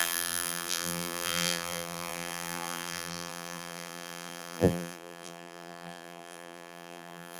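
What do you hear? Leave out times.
Beaten egg hitting hot oil in a nonstick frying pan.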